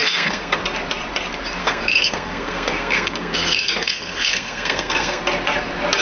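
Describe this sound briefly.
Metal scrapers clinking, knocking and scraping against a stainless steel worktable as hot candy is spread and folded, in many sharp irregular clicks over a steady hum.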